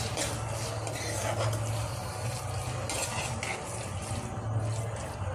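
A steel spatula stirring and scraping mashed eggplant and masala around a metal kadhai over a low sizzle, with a few clicks of metal on metal.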